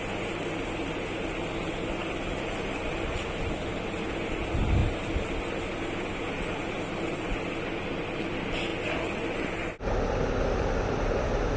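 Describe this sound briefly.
Steady background noise: a continuous hiss with a faint low hum, like running room machinery.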